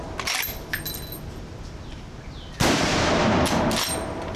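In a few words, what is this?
rifle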